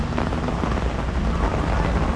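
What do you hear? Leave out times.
Wind buffeting the microphone: a steady rumbling hiss.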